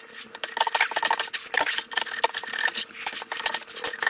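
Height gauge scriber scratching layout lines into a steel cleaver's bolster, with metal tool parts clicking and sliding on a granite surface plate: a quiet, irregular run of short scratches and clicks.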